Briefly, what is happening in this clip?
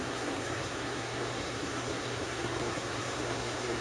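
Aquarium air stones bubbling steadily, a constant fizz over a steady machine hum.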